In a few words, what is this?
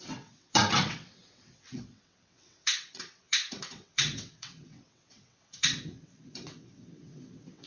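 gas stove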